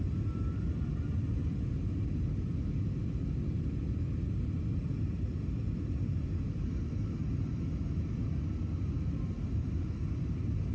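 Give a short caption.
Steady low rumble of engine and airflow noise inside the cabin of an Airbus A321-200 airliner during its descent, with a faint wavering whine over it through the first part.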